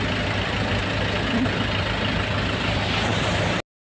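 Steady low engine and road rumble of a shared taxi, heard from inside its cabin while it drives. The sound cuts off suddenly just before the end.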